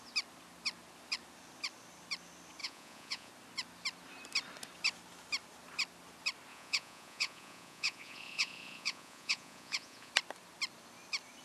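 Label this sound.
prairie dog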